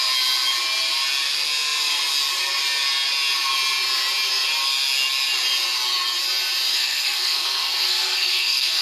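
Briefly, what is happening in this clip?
Kalibr 755 W angle grinder cutting through 5 mm steel plate with a small, worn-down cutting disc: the motor runs under load with a steady grinding whine that holds its pitch without a break.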